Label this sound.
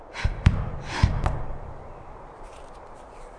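fist on wall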